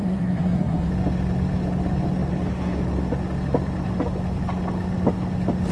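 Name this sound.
hum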